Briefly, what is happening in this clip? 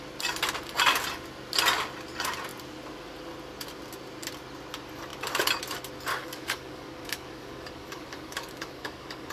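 Stick (arc) welding on a steel exhaust pipe: the arc struck again and again, crackling and sputtering in short runs.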